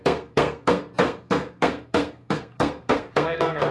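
Hammer striking a strip of folded steel mesh on a wooden board, pounding the fold flat. It makes a steady run of sharp strikes, about three a second, which stop just before the end.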